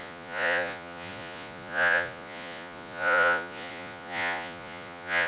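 A woman breathing hard from exertion during side-lying tricep push-ups: five short, sharp breaths about a second and a quarter apart.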